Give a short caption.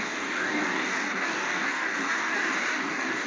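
Hurricane-force wind blowing steadily with driving rain, a loud, unbroken rush with no let-up.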